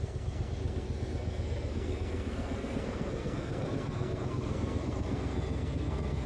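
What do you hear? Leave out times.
Boat engine running steadily at constant speed, a low drone with a fast even pulse.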